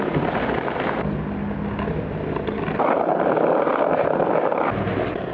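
Skateboard wheels rolling over rough asphalt: a steady grinding rumble.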